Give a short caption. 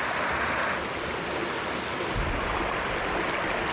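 Steady rush of flowing stream water.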